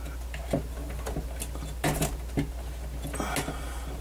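Scattered light clicks and knocks of a plastic latch and panel inside an opened cassette deck being worked loose by hand, the sharpest about two seconds in and again near three and a half seconds.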